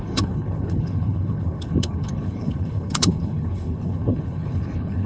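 Steady low rumble of road and engine noise heard from inside a moving vehicle, with a few short sharp clicks scattered through it.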